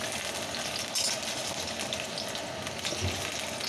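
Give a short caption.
Potato chunks sizzling as they fry in oil in a metal kadai, with now and then a scrape or tap of a steel spatula turning them against the pan.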